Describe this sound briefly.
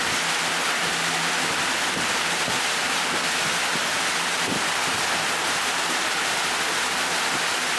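Steady rushing of water along a moving boat's hull.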